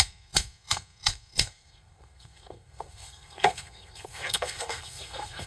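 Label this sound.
machete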